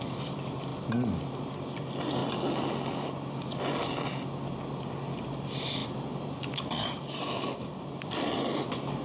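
People slurping thin somyeon noodles from a spicy whelk salad: a run of noisy sucking slurps, one every second or two, with a sharp click about seven seconds in, over a steady low hum.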